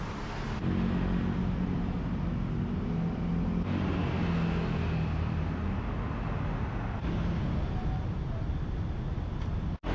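City street traffic: a steady wash of passing vehicles, with a vehicle engine's low hum strongest through the first half. The sound drops out for an instant near the end.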